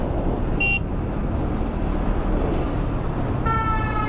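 Steady rumble of wind and the single-cylinder engine on a KTM Duke 200 being ridden through traffic, with other vehicles' horns honking: a short toot about half a second in, then two longer honks near the end.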